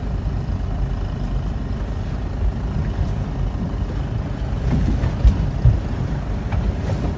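Boat engine idling with a low, steady rumble, with two short thumps a little past halfway.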